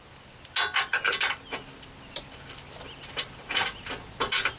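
Irregular metal clinks and knocks of bolts and a steel skid-plate bracket being handled and fitted by hand, in clusters about a second in and again near the end.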